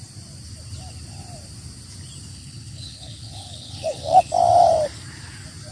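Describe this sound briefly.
Spotted dove cooing in low, repeated coos.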